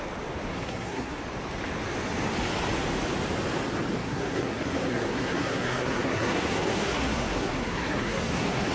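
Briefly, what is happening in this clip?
Ocean waves.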